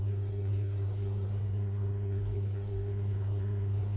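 A steady low electrical-type hum with a fainter higher tone above it over an even hiss, unchanging throughout.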